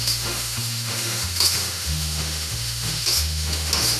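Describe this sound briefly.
Yard-long beans sizzling in a hot carbon-steel wok as they are stir-fried. A metal spatula tosses them and scrapes against the wok.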